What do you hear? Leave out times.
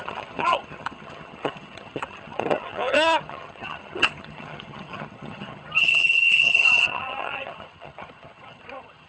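Polo players shouting short calls to each other, with scattered sharp clicks.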